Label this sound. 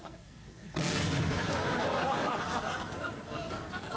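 explosion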